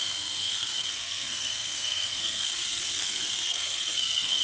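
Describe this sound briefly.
Large wood lathe running with a tool cutting the spinning wood.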